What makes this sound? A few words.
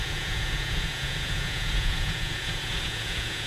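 motorboat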